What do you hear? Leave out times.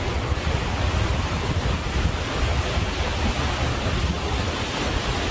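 Ocean surf washing steadily, with wind buffeting the microphone and adding a low rumble.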